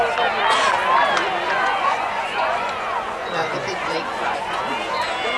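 Many overlapping voices calling and shouting at once, from girls' lacrosse players on the field and people on the sidelines.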